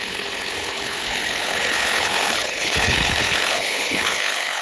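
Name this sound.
power tool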